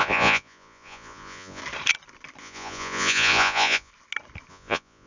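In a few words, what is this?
rifle shot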